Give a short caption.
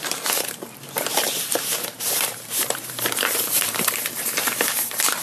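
Paper mailer envelope and sticker packaging crinkling and crackling as they are handled close to the microphone, with gum chewing mixed in. The crinkles come in a continuous run of sharp crackles.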